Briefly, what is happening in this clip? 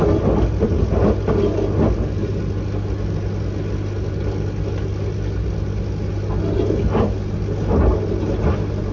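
Miele W1 front-loading washing machine in its wash phase, the drum tumbling the wet load: irregular knocks and splashes of laundry and water falling over a steady low hum.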